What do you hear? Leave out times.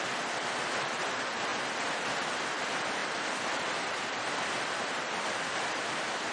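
Heavy rain pouring down steadily, a dense, even hiss that does not change.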